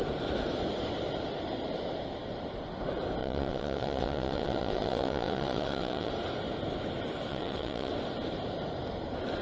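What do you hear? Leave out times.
Ocean surf washing and foaming against a rock ledge, a steady rush of waves with wind buffeting the microphone.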